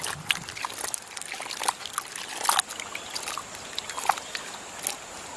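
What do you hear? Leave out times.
A steady high insect drone with faint, regular chirps runs throughout. Over it come the sounds of hand food preparation.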